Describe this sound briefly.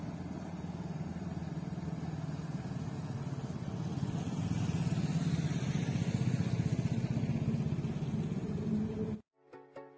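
A vehicle engine running as it drives through standing floodwater on the road, tyres throwing up a splashing spray of water.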